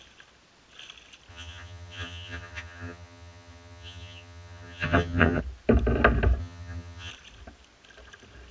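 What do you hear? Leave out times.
A hooked chain pickerel splashing and thrashing at the water's surface beside a kayak as it is hand-lined in.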